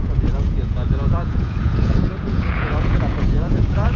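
Airflow of a paraglider in flight buffeting a selfie-stick camera's microphone: a steady, dense low rush, with faint talk under it.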